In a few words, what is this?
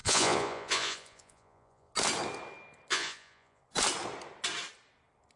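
pistol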